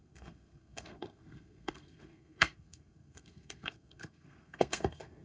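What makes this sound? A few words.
keyboard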